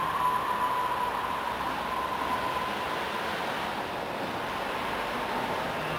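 Distant siren wailing over steady city traffic noise: its tone rises to a high held pitch at the start and slowly fades, then comes back higher near the end.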